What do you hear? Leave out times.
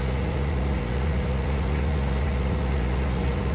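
Baumalight TRL620D mini skid steer's engine running steadily while its loader raises a full IBC tote of firewood on pallet forks.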